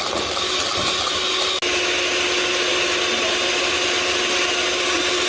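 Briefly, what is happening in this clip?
Electric hand mixer running steadily at speed, its two beaters whipping cream in a glass bowl as it thickens to stiff peaks.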